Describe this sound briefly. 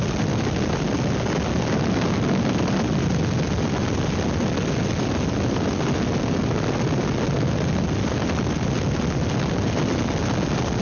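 Steady, loud rush of freefall wind buffeting a helmet-mounted camera's microphone during a skydive.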